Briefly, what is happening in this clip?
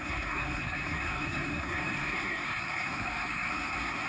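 Snowmobile engine running hard, heard close to its CVT clutches and drive belt.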